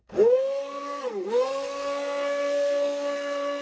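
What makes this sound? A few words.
immersion blender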